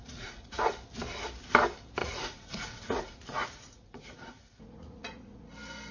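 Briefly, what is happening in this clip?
Spoon clinking and scraping in a glass measuring cup as seasoning sauce is measured and stirred.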